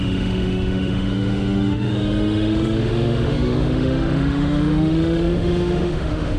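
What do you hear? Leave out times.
Suzuki Bandit 1200's inline-four engine under way, heard from the rider's seat with wind noise.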